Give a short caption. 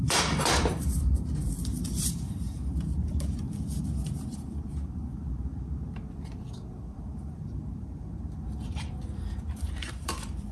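Handling noises of transmission parts on a steel workbench: the aluminium overdrive piston housing and a thin gasket being picked up, turned and set down.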